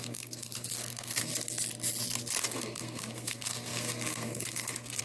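Foil wrapper of an Upper Deck SP Authentic hockey card pack crinkling in the hands and being torn open, a dense run of sharp crackles and rips.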